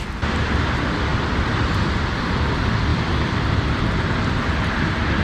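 Steady rushing noise of rain falling outdoors, with no distinct events, getting louder about half a second in.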